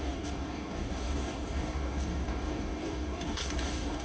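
Steady low hum of workshop background noise, with a faint click about three and a half seconds in.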